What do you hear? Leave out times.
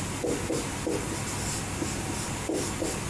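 Marker pen writing on a board: about eight short strokes and taps as an equation is written.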